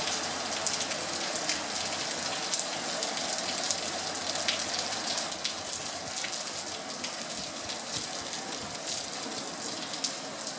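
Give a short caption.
Heavy rain mixed with small hailstones falling steadily, a dense hiss peppered with fine ticks of pellets striking surfaces.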